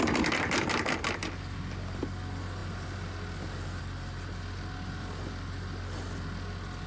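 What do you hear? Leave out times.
A sailing catamaran's gasoline engine started with the key: two short low bursts as it is cranked.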